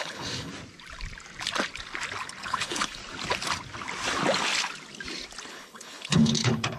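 Shallow marsh water splashing and dripping as a person in waders steps out of a canoe and lifts a wet trap out of the water, with scattered knocks and clicks. A louder thump comes about six seconds in.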